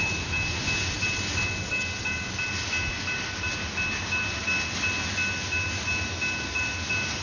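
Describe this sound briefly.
Union Pacific mixed freight train's covered hopper cars rolling past: a steady low rumble and wheel-on-rail noise.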